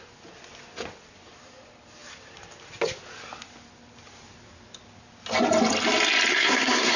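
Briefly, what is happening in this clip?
An American Standard Cadet toilet flushing.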